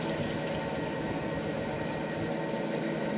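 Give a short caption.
Garden-scale model diesel passenger train running along its outdoor track, a steady rolling rumble that grows louder as it approaches.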